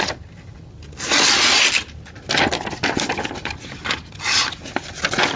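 Sheet of paper rustling and tearing as a fixed-blade knife is pushed through it, the blade snagging and ripping the paper instead of slicing it cleanly. A loud tear about a second in, then a run of shorter, softer rips and rustles.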